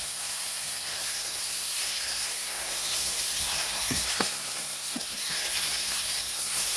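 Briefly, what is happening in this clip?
Cordless electric spin scrub brush scrubbing a wet alloy wheel and tyre, with a steady hiss of water spattering off the spinning brush head.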